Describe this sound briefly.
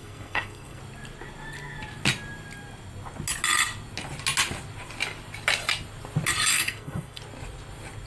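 Spoons and ceramic plates and bowls clinking while people eat.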